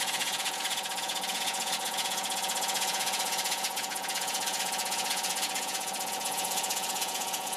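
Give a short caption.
A turning tool cutting the face of a large basswood platter spinning on a wood lathe: a continuous rasping, hissing cut over the steady hum of the lathe.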